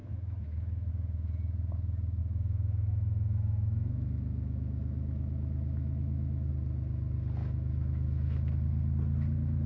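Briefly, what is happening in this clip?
Toyota 4Runner's engine working under load as the truck crawls up a rock ledge, held at steady revs.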